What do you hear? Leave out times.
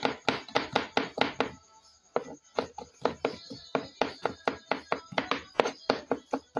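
Chef's knife chopping garlic cloves on a wooden cutting board.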